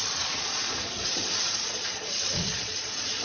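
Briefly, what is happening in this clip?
Butter chicken gravy sizzling and bubbling in a hot non-stick pan, with freshly added water being stirred in by a wooden spatula. A steady hiss with a few soft scrapes and taps.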